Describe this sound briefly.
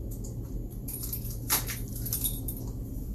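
Steady low hum of room tone.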